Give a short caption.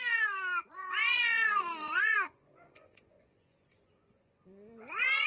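Two domestic cats yowling at each other in an aggressive face-off. Three long, wavering yowls that rise and fall in pitch.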